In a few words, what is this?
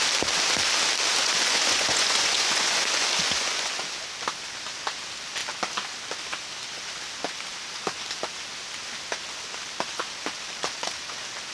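rain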